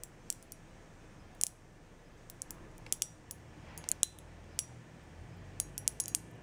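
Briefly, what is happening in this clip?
Silica gel desiccant beads in a steel spoon popping after a few drops of water were added. The dry beads crack apart as they soak up the water.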